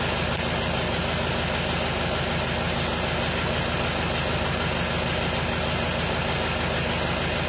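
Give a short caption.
A vehicle engine idling steadily: an even, unchanging low hum.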